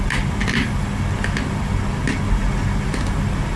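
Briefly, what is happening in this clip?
Metal spoon clicking and scraping against a clear plastic cup as ice cream is scooped and eaten: a scattering of short, sharp clicks.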